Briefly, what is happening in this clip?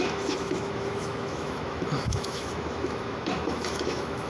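Electrical tape being pulled off the roll and wound around a spliced wire joint: scattered sharp crackles and ticks over a steady hum.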